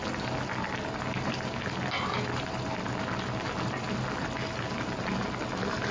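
Kimchi nabe hotpot broth boiling in the pot, a steady bubbling with scattered small pops.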